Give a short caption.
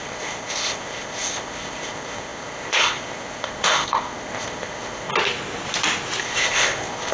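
Scattered light clicks and knocks of tools being handled, over a quiet background.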